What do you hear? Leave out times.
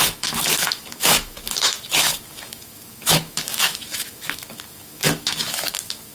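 Thick pink jelly slime, softened with clay into a fluffy texture, being pressed and squished by hand, giving irregular sticky clicks and small bubble pops.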